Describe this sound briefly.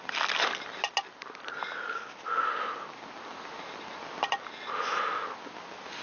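A carved wooden spoon scooping dry powder from a plastic tub and tapping against a steel camping mug.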